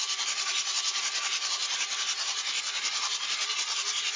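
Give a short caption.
Ford 7.3-litre IDI turbo-diesel V8 cranking over on its starter with the glow plugs removed, puffing through the open glow plug holes in a loud, fast, even rhythm over a steady starter whine, without firing.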